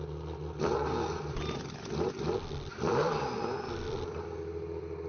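Engine revving in sharp surges about a half, one and a half and two and a half seconds in, over a steady low drone.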